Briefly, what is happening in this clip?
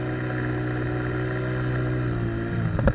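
Johnson outboard jet motor pushing an inflatable boat, running steadily with its note easing slightly down.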